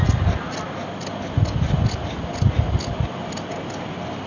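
Scissors snipping through stiff canvas interfacing: a run of short, crisp cuts about two a second.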